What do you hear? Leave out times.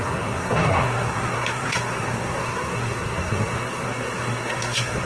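A handful of short, sharp metal clinks and taps as bolts and mounting hardware are handled while a backrest is fitted onto a drilled flat luggage plate, over a steady low hum.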